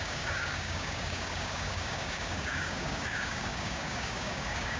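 Steady rushing noise of water flowing in a concrete park water channel, with a few brief faint calls over it.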